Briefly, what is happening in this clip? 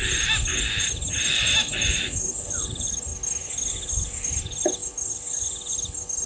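Egyptian goose bathing, splashing in shallow water, over a steady high-pitched insect drone and scattered bird calls.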